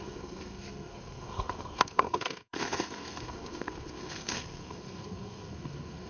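Foil and latex helium balloons crinkling and bumping as a horse noses and mouths them. A cluster of sharp crackles comes about two seconds in, with a very brief cutout in the middle of it, and one more loud crackle about four and a half seconds in.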